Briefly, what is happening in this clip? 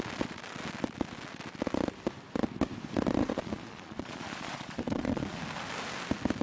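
Aerial fireworks firing in a rapid, dense barrage: a near-continuous crackle of launches and bursting shells, with heavier booms now and then.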